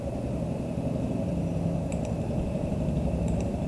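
Steady low background rumble of room noise, with a few faint clicks about halfway through and near the end.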